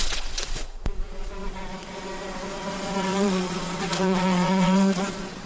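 A fly buzzing close by for about four seconds, a steady hum that wavers slightly in pitch, preceded by a sharp click about half a second in.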